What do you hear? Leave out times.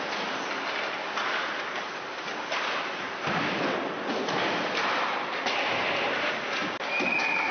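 Ice hockey practice on the rink: a steady scraping of skate blades on the ice, with scattered knocks and clacks of sticks and pucks on the ice and boards.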